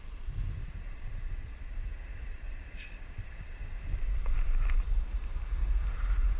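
Wind buffeting a handheld GoPro's microphone, a low rumble that grows louder about four seconds in, with a couple of short knocks near the end.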